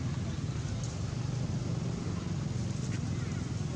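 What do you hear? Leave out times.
Steady low outdoor background rumble with faint, indistinct voices.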